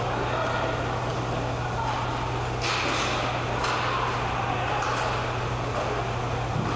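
Roller hockey play on a plastic sport-court floor: a few sharp clacks of sticks and puck over a steady low hum and the general noise of inline skates rolling.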